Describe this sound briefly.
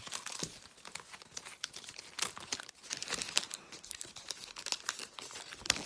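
Plastic foil trading-card pack wrapper crinkling and being torn, in irregular crackles that come in louder clusters several times.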